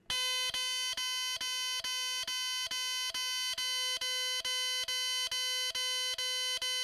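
Smoke detector circuit board sounding its alarm after a 9-volt battery is clipped on with a small click: a loud, harsh buzzing tone broken by short gaps a little over twice a second, which cuts off suddenly at the end. The board has a fault that sets the alarm off constantly whenever it has a battery on it.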